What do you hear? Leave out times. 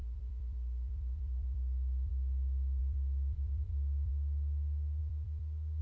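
A sine-wave sweep test tone played through Chane A1.4 bookshelf speakers, one pure low tone climbing slowly in pitch from about 66 Hz to about 156 Hz. Its loudness swells and dips as it rises.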